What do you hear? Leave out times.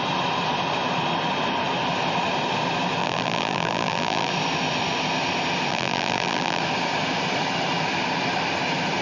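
Twin-engine jet airliner's turbofan engines running at taxi idle as the aircraft taxis in: a loud, steady whine with a high tone.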